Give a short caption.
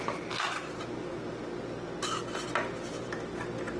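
Scattered light clinks and taps of a metal spoon against a spice container and a stainless steel mixing bowl as turmeric is measured out and added to the mince, over a steady low hum.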